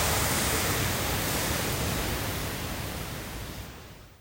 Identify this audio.
Soundscapes > Nature
The wind-blown desert sand flows downward. No birds, no animals, just the sand flowing endlessly, as if it never stops until the dunes reach the sea. It's very soothing. It sounds like rolling grains or cereals. You can easily make a loop with this track. * No background noise. * No reverb nor echo. * Clean sound, close range. Recorded with Iphone or Thomann micro t.bone SC 420.